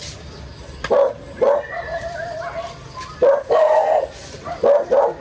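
A dog barking several times in short, loud barks, in groups about a second in, near the middle and near the end.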